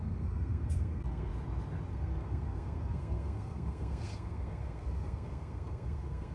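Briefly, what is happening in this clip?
Passenger train running along the track, heard from inside the carriage: a steady low rumble with occasional light clicks.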